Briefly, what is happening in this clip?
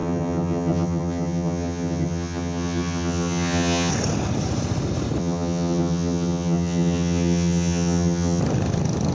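Steady road noise from a moving motorcycle: the engine running at cruising speed under a constant low rush of wind on the microphone.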